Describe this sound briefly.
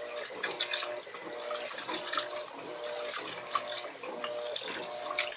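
Electrolux LT13B 13 kg top-loading washing machine agitating a load of cushion covers in soapy water: steady splashing and churning of water over a motor hum that pulses in a steady back-and-forth rhythm as the agitator reverses.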